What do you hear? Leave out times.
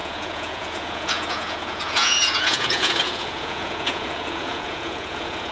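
John Deere farm tractor engine running steadily while its front loader with a square-bale grab lifts and carries a hay bale.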